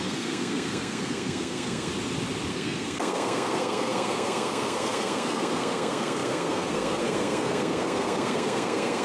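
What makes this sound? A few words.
ocean surf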